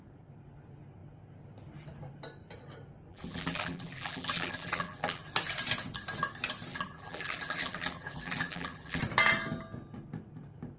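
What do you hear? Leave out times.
Metal spoon stirring and scraping a thick chili-oil sauce around a stainless steel mixing bowl: two long bouts of rapid clinking with a faint ringing from the bowl, and a quieter spell of scattered taps between them.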